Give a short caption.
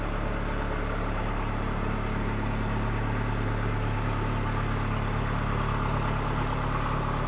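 Steady low hum of an engine idling, even and unchanging throughout.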